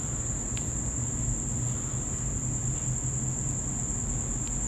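Steady background noise: a continuous high-pitched tone over a low hum, with two faint clicks about a second in and near the end.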